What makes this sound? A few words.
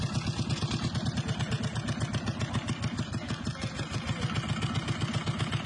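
engine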